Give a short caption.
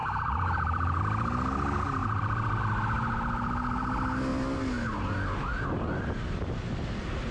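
Police motorcycle siren warbling rapidly over the motorcycle's engine, which revs up and down.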